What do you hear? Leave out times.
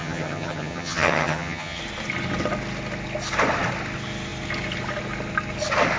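A Bunyip PA13 water-powered pump delivers a thin stream of water that trickles into a plastic measuring jug, running at about 2 litres a minute against high pressure.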